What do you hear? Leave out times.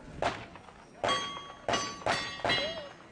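Five gunshots from a cowboy action shooting firearm.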